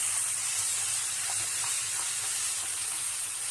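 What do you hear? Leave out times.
Chicken, mushrooms and peppers sizzling in a frying pan as they are stirred with a spatula, the tomato paste frying in with them; a steady hiss.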